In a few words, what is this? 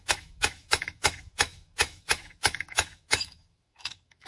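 hammer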